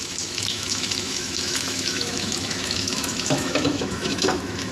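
Vetki (Asian sea bass) steaks sizzling in oil in a frying pan on low heat, a steady crackle with many small pops. Near the end a glass lid is set on the pan with a couple of light knocks.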